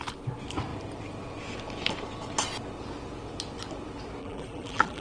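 Scattered light clinks and knocks of a knife and fork against a plate and a wooden cutting board, as a grilled ribeye steak is set down on the board and cut.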